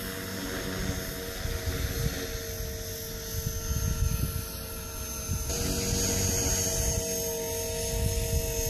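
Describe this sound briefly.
Blade 450 3D electric RC helicopter in flight.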